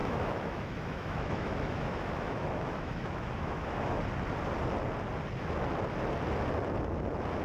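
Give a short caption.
Dense wind noise buffeting the microphone of a camera mounted under the wing of an Ikarus C42 microlight in flight, with the aircraft's engine and propeller running underneath. The rush eases briefly a few times.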